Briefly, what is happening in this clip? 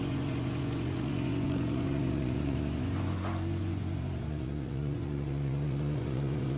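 Kawasaki Ninja H2's supercharged inline-four idling steadily just after a cold start.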